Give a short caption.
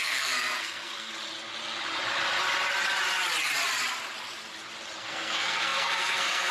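MotoGP racing motorcycles' four-cylinder engines passing one after another at full throttle, about six bikes. Each engine note rises to a peak and drops in pitch as the bike goes by.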